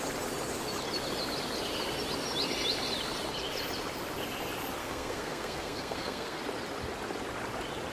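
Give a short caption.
Steady rushing noise like a flowing stream.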